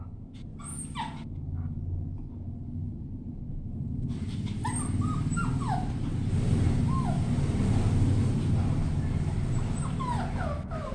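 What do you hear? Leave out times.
A puppy whimpering.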